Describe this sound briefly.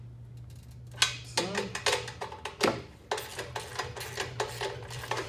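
Hand socket ratchet clicking in quick runs as the nuts on a motorcycle's slip-on muffler mounting brackets are tightened.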